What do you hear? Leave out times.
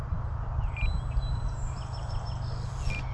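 Wind buffeting the microphone in a steady low rumble, with birds chirping in short, scattered calls over it.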